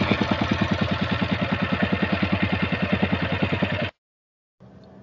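Small fishing boat's engine running with rapid, even pulsing, loud and close. About four seconds in it cuts off abruptly; after a brief silence a faint steady low hum follows.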